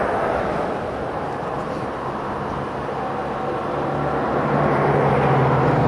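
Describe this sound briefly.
Road traffic noise heard from a vehicle parked beside a highway.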